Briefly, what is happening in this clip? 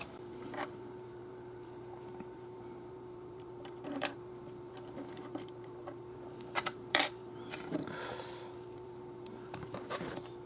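Small plastic and metal parts of a Mazinger Z Hover Pilder model being handled and fitted with tweezers: scattered irregular clicks and light taps, over a steady faint hum.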